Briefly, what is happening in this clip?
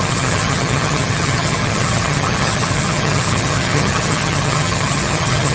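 Car shell baler's hydraulic power unit running steadily with a deep, even hum.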